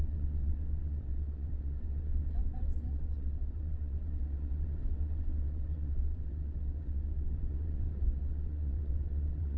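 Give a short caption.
Steady low rumble of a car driving at road speed, heard from inside the cabin: engine and tyre noise on a paved highway.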